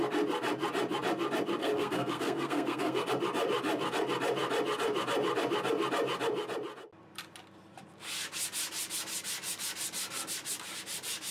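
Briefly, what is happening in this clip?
Shinto saw rasp rasping wood off the forearm contour of a Stratocaster-style guitar body. It starts as quick separate strokes that run together into continuous rasping.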